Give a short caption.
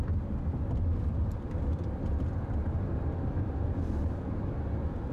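Steady low road rumble and tyre noise inside the cabin of a Chrysler Pacifica minivan driving at street speed.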